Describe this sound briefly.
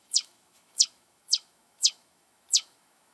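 A chipmunk giving its alarm call.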